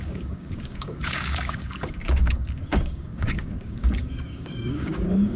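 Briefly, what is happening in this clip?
Scattered knocks and thumps on a bass boat's deck as anglers move about fighting a hooked fish.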